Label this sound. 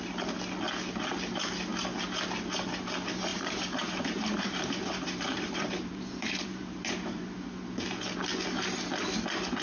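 mixing bowl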